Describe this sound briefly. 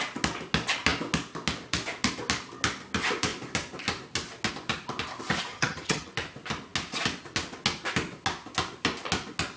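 Basketball being dribbled on concrete.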